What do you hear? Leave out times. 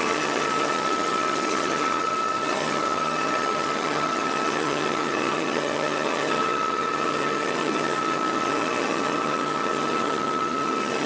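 Müller Martini Progress two-colour web offset press running steadily at speed, paper web feeding through: an even mechanical drone with a constant high whine over it.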